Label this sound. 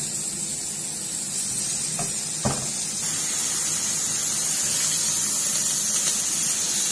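frying pan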